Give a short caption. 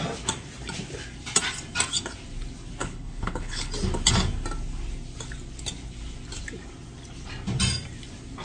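Stainless steel spoon and chopsticks clinking and scraping against a stainless steel bowl as rice is stirred and eaten, in irregular clicks, with chewing in between.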